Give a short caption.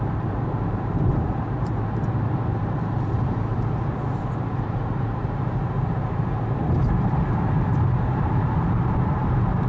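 Ford Mustang cruising at highway speed, heard from inside the cabin.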